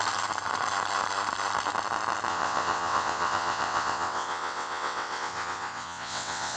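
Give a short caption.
Loudspeaker driven by a 4440 IC amplifier giving out a loud, steady mains hum with a coarse buzz over it, the buzz changing in strength now and then. The repairer traces the hum to a broken solder joint at a capacitor on the board.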